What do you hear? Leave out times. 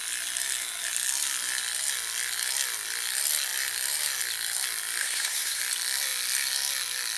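Battery-powered toy steam locomotive running on plastic track, its small motor and gears giving a steady whirring rattle.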